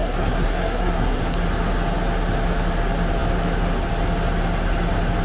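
Steady machine hum: a continuous low drone with a couple of fixed tones above it, like a running engine or motor.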